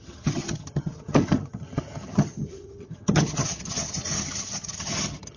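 A cardboard shoebox being slid out, knocked about and opened, with the tissue paper inside rustling and crinkling in uneven bursts.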